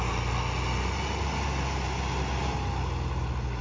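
Diesel tractor engines running hard under heavy load, one tractor towing another that is hitched to a stuck, loaded sugarcane trolley. A steady, loud, deep engine sound.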